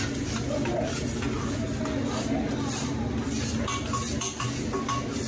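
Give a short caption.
Hibachi chef's metal spatula clinking and scraping on the flat-top griddle.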